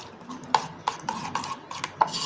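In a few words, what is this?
egg whisking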